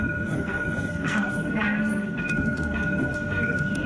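European-built light-rail tram running between stops, heard from the driver's cab: a steady low rumble with a thin, steady high whine over it.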